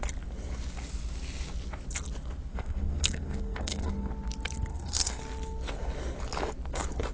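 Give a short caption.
Close-miked mouth sounds of a person eating by hand: chewing, wet smacking and crunching bites, with frequent irregular clicks.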